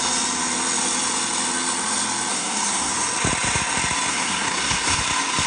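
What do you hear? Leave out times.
Cut-off saw running and cutting into concrete, a continuous loud grinding noise.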